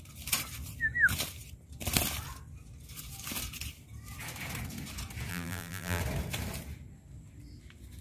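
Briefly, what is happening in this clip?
Rustling and knocks from a wire bird cage and its cloth cover being handled.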